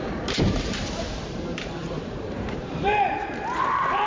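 Kendo tournament hall: two sharp impact cracks from the bouts, about half a second and nearly two seconds in, then drawn-out kiai shouts from the competitors near the end, over a steady reverberant hall murmur.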